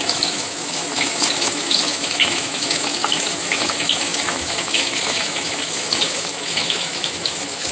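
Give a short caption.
Chicken pieces deep-frying in coconut oil over a low flame: a steady, soft sizzle with scattered small crackles and pops.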